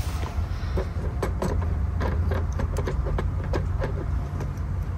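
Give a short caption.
Small clicks and ticks from a Nikon DSLR being handled on a tripod, its buttons and dials being worked, over a low rumble.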